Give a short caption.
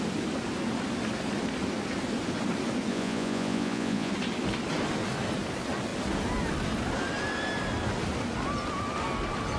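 Steady rushing of a fast-flowing torrent of volcanic mud, a lahar, pouring through a river channel.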